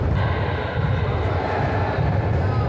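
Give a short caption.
Repeated thuds of a basketball bouncing on a hardwood gym floor, with people talking in the background, echoing in a large gym.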